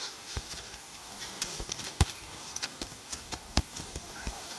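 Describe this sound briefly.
A leather football being juggled with the feet and knees: a string of irregular dull thuds from foot and knee touches on the ball, mixed with shoes scuffing on dry grass.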